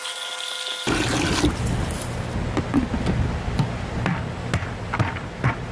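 Garden hose water splashing into a plastic bucket as it is refilled for another round of soaking. Then the bucket's plastic lid is pressed down onto the rim with a series of sharp snaps, about one every half second. The sound cuts off abruptly near the end.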